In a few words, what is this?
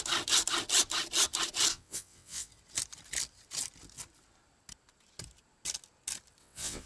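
hand saw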